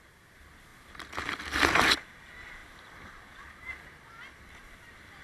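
Kayak running a weir chute: white water rushing steadily, with a loud burst of splashing about a second in that lasts under a second.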